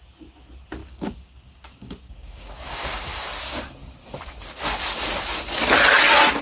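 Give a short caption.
Rusty end cap of an old door closer struck with a hammer.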